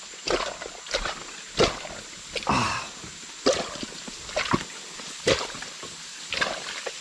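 Someone walking along a muddy rainforest trail: footfalls and heavy breathing, a short scuff or puff about once a second.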